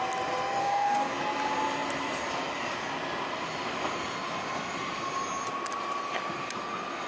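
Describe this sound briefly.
Trenitalia ETR104 'Pop' electric multiple unit pulling away from a station. Its traction motors whine, rising in pitch in several steps as it picks up speed, over the rumble of the wheels on the rails. It grows fainter as the train moves off.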